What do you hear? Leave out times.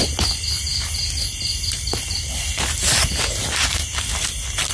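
Irregular rustling and crackling in dry forest leaf litter, like footsteps and hands moving through leaves, over a steady high insect trill.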